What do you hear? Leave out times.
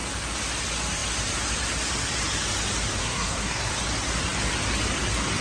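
Water pouring in sheets from a row of wall weir outlets into a koi pond.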